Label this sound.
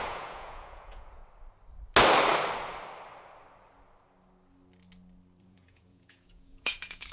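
pistol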